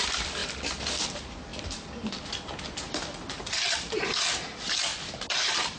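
A run of short, irregular scraping strokes, about two a second, louder in the second half.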